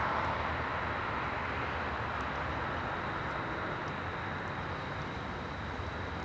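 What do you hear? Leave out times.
Road traffic rushing past, a steady wash of vehicle noise that slowly fades, with a thin steady high whine behind it.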